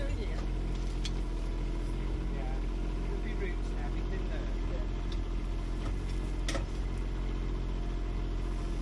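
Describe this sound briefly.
Micro digger's diesel engine running steadily close by.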